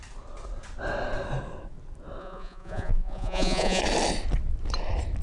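A man slurping a forkful of instant ramen noodles into his mouth, close to a clip-on microphone, with one long loud slurp about three seconds in and softer breathing and mouth noises before it.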